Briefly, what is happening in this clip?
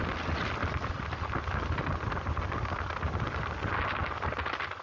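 Wind buffeting the microphone at a car's open window over the steady low rumble of tyres rolling on a cobblestone road.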